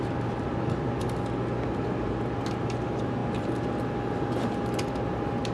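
Scattered light clicks and taps as small cable connectors are handled and pressed onto a MacBook Pro logic board, over a steady faint hum.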